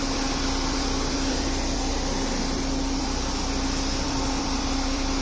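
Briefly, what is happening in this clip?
LiuGong single-drum road roller's diesel engine running steadily, a constant hum with a steady droning tone.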